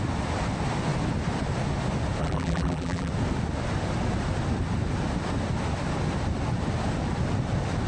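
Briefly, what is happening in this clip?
Steady road noise from a car driving along: tyres and wind making a constant deep rush with no change in pace.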